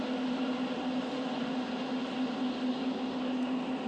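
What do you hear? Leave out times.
Montreal Metro rubber-tyred train running, a steady loud motor tone over the rolling rumble of the car.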